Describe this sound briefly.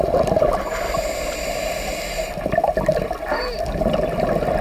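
Scuba diver's regulator breathing recorded underwater.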